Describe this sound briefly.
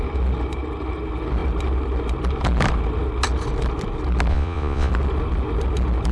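Riding a bicycle in city traffic, heard through a cyclist's camera microphone.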